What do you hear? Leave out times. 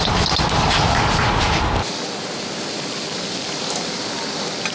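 A paper towel rubbing oil around the inside of a carbon steel wok, making a run of quick scratchy ticks.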